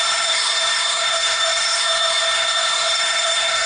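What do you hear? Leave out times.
A faint, steady hum made of several high, unchanging tones over a light hiss, with a few faint clicks.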